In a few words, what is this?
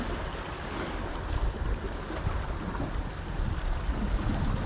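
ocean waves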